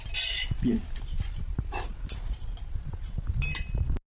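Metal spoons and forks clinking and scraping against ceramic dishes at a dinner table, in a run of scattered short clinks. A brief low murmur comes about a second in.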